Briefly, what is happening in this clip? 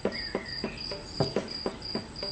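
Crickets chirping in a steady, pulsing high trill, with a run of sharp, irregular knocks from the wooden pestle in the stone mortar.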